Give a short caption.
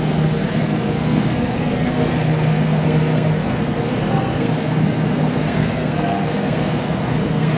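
Steady low mechanical hum of a supermarket's refrigerated display cases and store machinery, with a few faint clicks.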